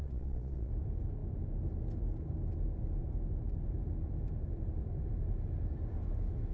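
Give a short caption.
Car driving at steady speed, heard from inside the cabin: an even, low rumble of tyre and engine noise.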